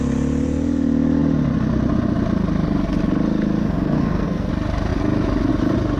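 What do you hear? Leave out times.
A 350 dirt bike's engine running under the rider on rough single track.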